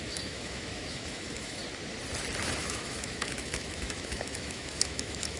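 Over a low steady rumble, a run of light clicks and taps about two and a half to four and a half seconds in, from handling a spinning rod and reel.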